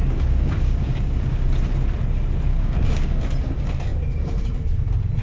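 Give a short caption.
Go Ahead Ireland bus heard from inside the passenger cabin while it drives: a steady low engine and drivetrain drone with road noise and frequent small clicks.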